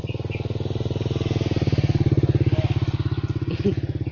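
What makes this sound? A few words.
motorcycle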